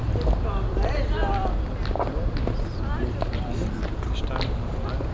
abends, schritte auf historischem kopfsteinpflaster, stimmen von altstadt besuchern, ein pkw
soundmap nrw: social ambiences/ listen to the people - in & outdoor nearfield recordings
altstadt, judengasse